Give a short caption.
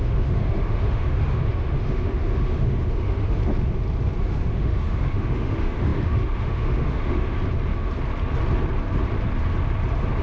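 Wind rushing over the camera microphone and bicycle tyres rolling on asphalt during a steady ride: a constant, loud rush, heaviest in the low end.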